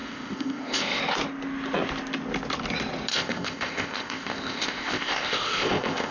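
Irregular small clicks and knocks of a screwdriver and hard plastic parts being worked while a screw is driven to fix the tail fin of an EPO foam RC jet, with three sharper clicks among them. A faint steady low hum runs underneath.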